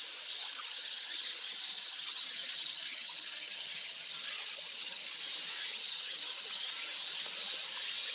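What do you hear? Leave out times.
Mountain stream ambience: a steady high hiss with water trickling over stones.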